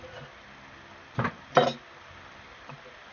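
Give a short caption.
Kitchen dishes and utensils knocking together.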